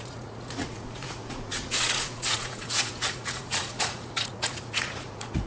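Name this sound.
pouring water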